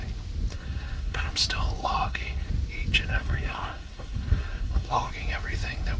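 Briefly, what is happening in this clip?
A man speaking in a whisper throughout, over a steady low rumble.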